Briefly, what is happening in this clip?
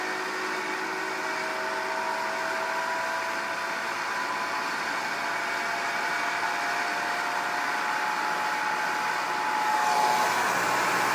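Baldor 7.5 hp three-phase electric motor running on a small Mitsubishi variable-frequency drive: a steady motor and fan hum with whining tones that glide slowly as the drive's speed shifts.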